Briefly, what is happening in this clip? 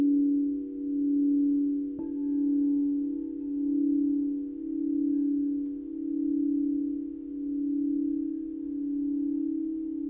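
Several crystal singing bowls ringing together in long, overlapping sustained notes.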